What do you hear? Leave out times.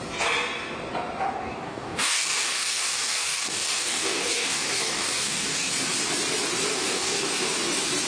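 CNC router machine running in the workshop.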